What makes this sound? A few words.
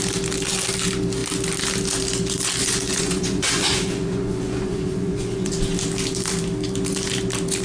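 foil wrapper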